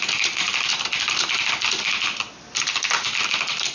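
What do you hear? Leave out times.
Fast typing on a computer keyboard.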